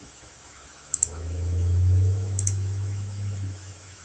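Computer mouse clicks, two quick pairs about a second apart, as a file is chosen. Under them a low hum swells up and fades away over about two and a half seconds.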